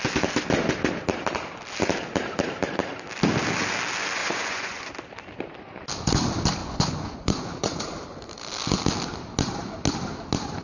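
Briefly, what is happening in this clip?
Weco Scorpion firework battery firing: a fast run of launch thumps and small bangs as its gold-tailed shots break.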